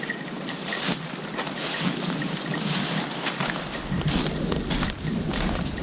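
Crackling and rustling of dry leaves, grass and brush underfoot as someone walks through woodland undergrowth. From a little past halfway, wind buffets the microphone with a low rumble.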